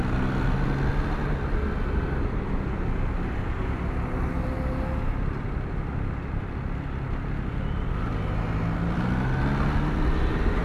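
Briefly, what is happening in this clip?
MV Agusta Turismo Veloce 800's inline-three engine accelerating hard through the gears, its pitch sweeping upward several times over a steady rush of wind and road noise.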